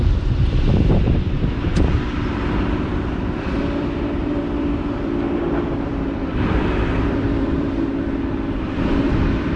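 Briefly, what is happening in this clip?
Wind rumbling on the microphone.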